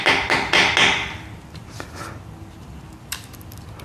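Light hammer taps on masking tape laid over the edge of a cast-iron small-block Chevy engine block, cutting the tape to a clean line along the edge. The taps come about four a second and stop after about a second, with one faint tap later.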